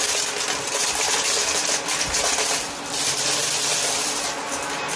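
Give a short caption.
Upright vacuum cleaner running over a hard floor, its motor humming steadily while scattered crumbs and small pellets rattle up into the nozzle.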